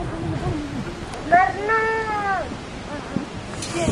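An animal's high, drawn-out mewing cries that rise then fall in pitch: a faint lower one at the start and a louder one about one and a half seconds in.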